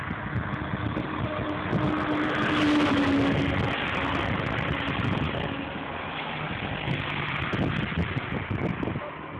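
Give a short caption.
A vehicle crossing the bridge.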